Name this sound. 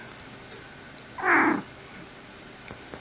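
cat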